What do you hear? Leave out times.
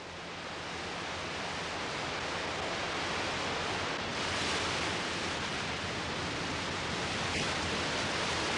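Thunderous roar of the Nile's waterfall, forced through a rock gorge only a few metres wide, with spray and white water churning below.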